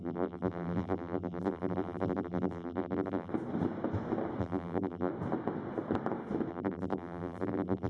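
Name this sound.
fireworks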